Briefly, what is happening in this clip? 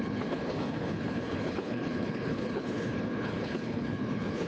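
Double-stack intermodal freight train cars rolling steadily past at a grade crossing, a loud, even rumble with a thin steady high tone over it.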